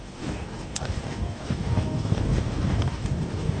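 Wind buffeting the microphone: an uneven low rumble, with one faint click about a second in.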